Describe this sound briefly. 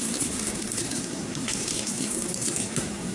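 Chopsticks stirring saucy instant dan dan noodles in a bowl: faint, irregular wet clicks and sticky slurping noises as the sauce is mixed through, over a low steady hum.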